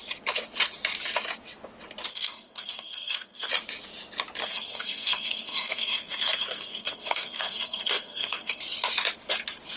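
Die-cut paper envelope being folded and creased by hand: quiet, crisp paper rustling and crackling in many short bursts, with one sharp click about seven and a half seconds in.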